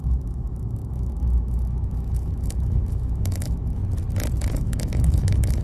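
Road noise inside a moving vehicle's cabin: a steady low rumble of engine and tyres, with many short rattles or knocks from about halfway through.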